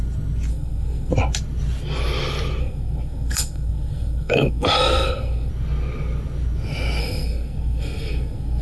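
GVDV folding pocket knife flipped open: a sharp metallic click about three seconds in as the blade snaps out and locks, with a fainter click before it and a rougher handling sound just after. Soft breathing between.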